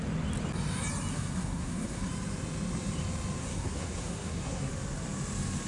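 Ryze Tello mini quadcopter taking off and hovering, its small motors and propellers giving a faint wavering whine over a steady low rumble.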